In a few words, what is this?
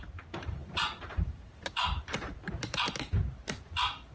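clicks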